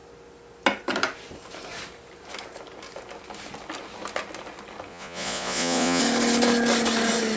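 Hand-cranked apple peeler-corer being turned, with a grinding, whirring noise and a low drone for about three seconds as the blade pares the peel off an apple and the corer cuts through it. A few clicks about a second in, as the apple is pushed onto the prongs.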